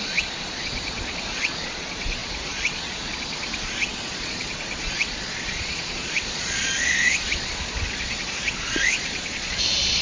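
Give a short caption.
Summer cicadas calling.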